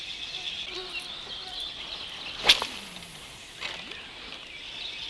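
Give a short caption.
Steady high chirping of birds and insects, broken by two sharp sounds from handling and casting a spinning rod.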